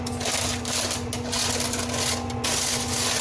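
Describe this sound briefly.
Parchment paper crinkling and rustling as it is gripped and pushed around inside an enamel Dutch oven: a quick, irregular run of crackles over a steady low hum.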